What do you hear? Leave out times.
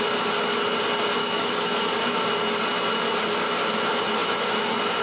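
A 2012 Hoover Tempo Widepath bagged upright vacuum cleaner running steadily in place: an even rush of air with a constant whine made of several steady tones.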